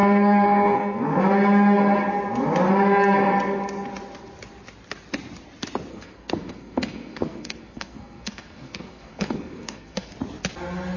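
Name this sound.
cow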